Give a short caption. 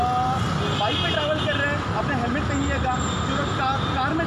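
Road traffic running with many people talking indistinctly, a steady busy-street din.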